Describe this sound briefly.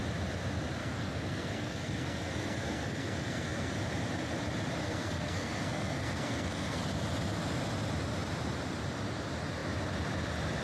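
Heavy ocean surf breaking on rocks and a sandy beach: a continuous rush of crashing waves with a deep low rumble, swelling and easing slightly without any sudden break.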